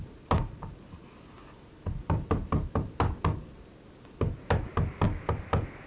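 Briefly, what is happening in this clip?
Wood-mounted rubber stamp tapped repeatedly onto a Classic ink pad to ink it: two single knocks.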